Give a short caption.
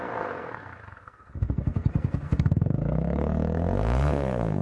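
Motorcycle engine idling and being revved several times through an aftermarket dual-outlet slip-on muffler fitted with a 51 mm catalytic-converter-type silencer insert; each rev rises and falls, with the idle's rapid pulsing between. With this insert the exhaust sounds bassy and is only slightly quieter, cut by about 10–15% by the owner's reckoning.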